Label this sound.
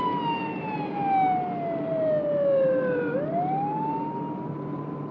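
siren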